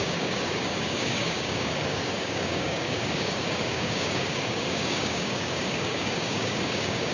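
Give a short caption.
Steady rush of water falling from a dam wall into the pool below.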